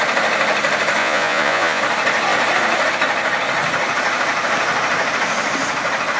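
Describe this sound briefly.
A train running, a steady rushing noise without a clear beat.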